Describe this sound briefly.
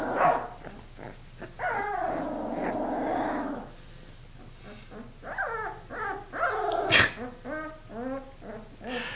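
Two-week-old Karakachan puppies growling, whimpering and yipping in play.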